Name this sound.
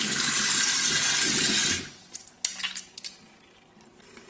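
water tap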